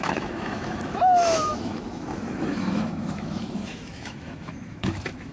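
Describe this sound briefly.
Skateboard wheels rolling over concrete and asphalt, with a few sharp clacks of the board.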